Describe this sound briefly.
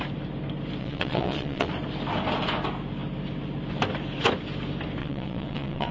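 A boat's engine running steadily, with knocks and scrapes as crabs are tipped from a net pot onto a stainless steel sorting tray and handled there.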